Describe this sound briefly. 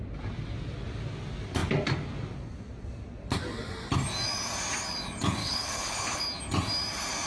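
Vacuum blood collection tube assembly machine running.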